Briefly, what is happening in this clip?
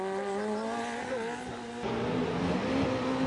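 Fiat Seicento rally car's small engine revving hard and dropping off again and again as it is driven through tight corners, with some tyre squeal.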